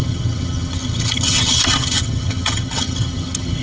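A picture-book page being turned: a soft paper rustle about a second in, followed by a few faint clicks, over a steady low hum.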